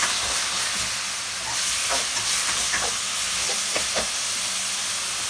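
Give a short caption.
Chop suey stir-frying in a frying pan: a steady sizzle.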